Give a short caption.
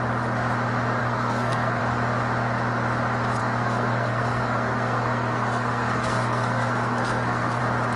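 Steady low hum of a running appliance, with a few faint crackles and rustles as a soft bread bun is picked up and torn open by hand.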